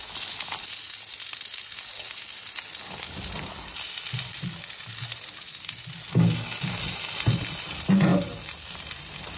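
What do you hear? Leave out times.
Food sizzling steadily in a wire grill basket on top of a small wood-burning tent stove, with several sharp knocks and clicks as wood is handled.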